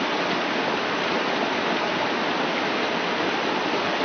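River water rushing steadily over rocks and shallow riffles, an even hiss with no let-up.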